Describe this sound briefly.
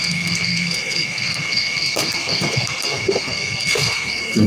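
A steady chorus of crickets with a pulsing trill, over scattered light clicks and knocks from a fishing rod and spinning reel being handled.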